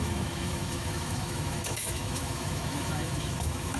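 A steel spoon scooping ragda and clinking against the steel pot and plates, a few sharp clinks with the loudest about three and a half seconds in, over a steady low street rumble.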